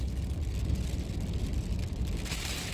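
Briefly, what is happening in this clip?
Heavy rain falling on a car's roof and windshield, heard from inside the cabin, over the steady low rumble of the car driving at highway speed.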